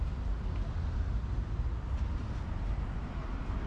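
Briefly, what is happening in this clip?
Street ambience: a steady low rumble of road traffic, with faint voices of passers-by.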